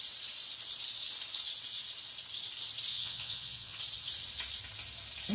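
Beef smash burger patties frying in hot grease: a steady sizzling hiss with faint scattered crackles.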